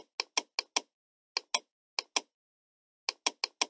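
Computer mouse clicking in quick pairs, press and release about a fifth of a second apart, about eight times with a short pause about two and a half seconds in, as a trading chart is dragged and scrolled.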